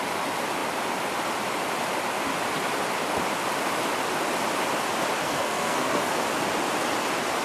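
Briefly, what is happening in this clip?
River rapids rushing steadily, a continuous even noise of churning whitewater.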